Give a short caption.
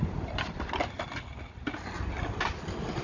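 Skateboard wheels rolling on concrete with a steady low rumble, broken by sharp clacks of the deck popping and slapping the ground during backside 180 flip attempts.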